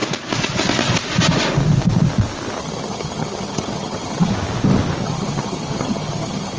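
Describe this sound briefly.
Pyrotechnic waterfall of two 4.5 m lengths lighting up.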